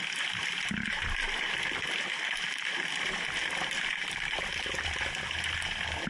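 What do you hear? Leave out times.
Underwater ambience picked up through a GoPro's waterproof housing: a steady crackling hiss of fine clicks.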